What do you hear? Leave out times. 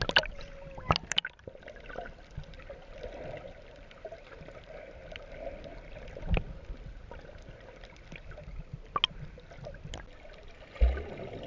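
Muffled water sloshing and gurgling heard underwater by a snorkeler's camera.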